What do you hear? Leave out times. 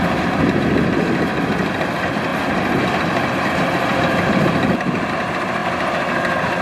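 Kubota DC-105X rice combine harvester running steadily as it cuts and threshes a standing rice crop: a dense engine-and-machinery drone laced with steady whines.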